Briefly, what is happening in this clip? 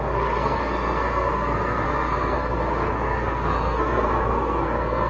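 13-horsepower engine-driven high-pressure sewer jetter running steadily, its engine and pump drone under a broad rushing hiss of water-jetting through a drain line.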